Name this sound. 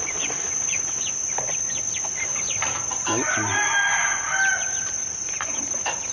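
chicken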